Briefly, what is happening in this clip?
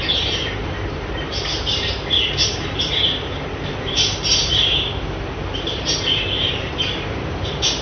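A pair of caged budgerigars chattering: a steady stream of short, high chirps and warbles with brief gaps, over a low steady hum.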